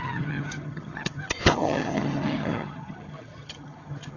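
A single rifle shot from a scoped bolt-action rifle about one and a half seconds in, followed by an echo that fades over about a second.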